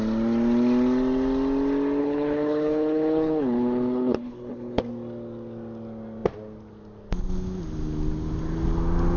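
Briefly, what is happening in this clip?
BMW M2 Competition's S55 twin-turbo straight-six, with catless downpipes and the stock muffler, accelerating hard in several pulls, its pitch climbing and dropping back at each upshift.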